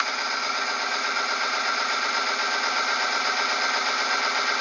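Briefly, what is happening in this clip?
Electric motor of an oil film friction-testing machine running steadily, its spinning ring rubbing on a metal test sample under lubricating oil: a constant whine and hum of many steady tones.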